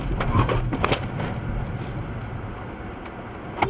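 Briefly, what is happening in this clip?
Road and engine noise heard from inside a moving car.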